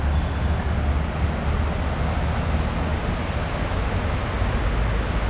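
Steady rushing of water cascading down the walls of a 9/11 Memorial reflecting pool: an even, unbroken noise of falling water, heaviest in a low rumble.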